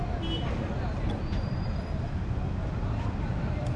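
Steady low rumble of city road traffic from the street beneath.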